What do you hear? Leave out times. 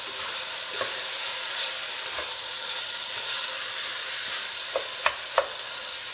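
Sliced onions and roasted butternut squash sizzling steadily in a hot enamelled cast-iron pot as a spatula stirs them.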